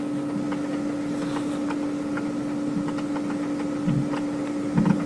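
Hail and rain ticking irregularly against a window pane, about three sharp taps a second, with two duller, louder knocks about four and five seconds in. A steady low hum runs underneath.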